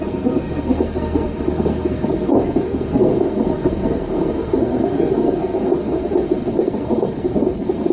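Fetal heart monitor's Doppler ultrasound playing an unborn baby's heartbeat: a fast, galloping pulse that sounds like horse races. A light knock about two seconds in.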